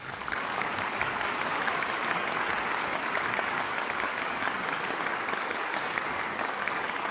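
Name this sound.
audience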